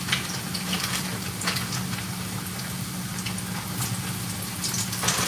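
Breadfruit slices frying in hot oil in a pan: a faint sizzle with scattered small crackles that grows louder near the end. A steady low hum runs underneath.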